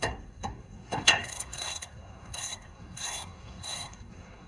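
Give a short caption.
Ratchet wrench working a 17 mm caliper bolt loose on a Toyota 4Runner front brake: a few sharp clicks.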